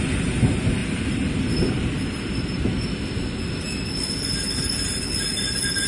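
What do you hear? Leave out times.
Koleje Mazowieckie electric multiple unit rolling past along the platform.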